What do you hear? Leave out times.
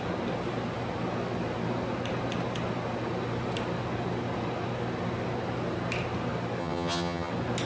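Steady hum of room ventilation with scattered faint clicks from a hand micropipette being worked.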